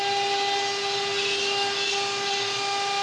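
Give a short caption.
CNC router spindle running with a steady high whine while carving pine wood.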